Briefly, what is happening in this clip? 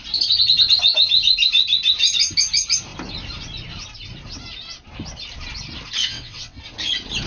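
Small aviary finches (white-headed nuns, red-winged pytillias and a blue-capped waxbill) chirping softly with frequent short wing flutters and perch landings.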